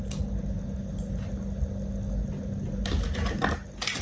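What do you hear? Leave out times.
Small handling noises over a steady low hum: faint rustling and soft ticks.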